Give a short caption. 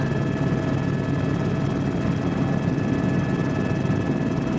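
Helicopter cabin noise in flight: the steady rumble and whine of the turbine engine and rotors.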